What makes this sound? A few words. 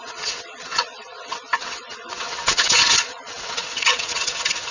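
sewing machine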